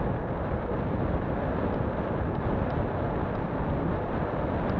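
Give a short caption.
Wind buffeting the microphone and tyre rumble of a bicycle rolling on asphalt, picked up by an action camera mounted on the handlebars: a loud, steady rumbling noise.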